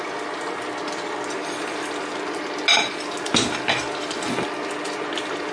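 Glass bowl clinking and knocking against a ceramic plate as it is turned over to unmould rice: a sharp clink about two and a half seconds in, then a knock and a second clink within the next second, and a soft thump, over a steady low hum.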